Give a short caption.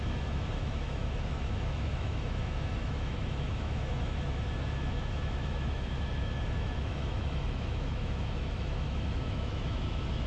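Helicopter cabin noise in flight: a loud, steady low drone of rotor and engine, with a faint steady high whine over it.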